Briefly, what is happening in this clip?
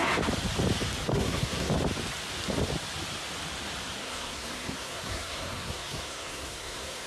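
Typhoon wind and heavy rain: a steady hiss of rain, with strong gusts buffeting the microphone.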